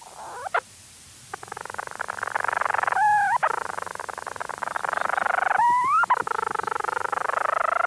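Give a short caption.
Leach's storm petrel calling close up from its burrow.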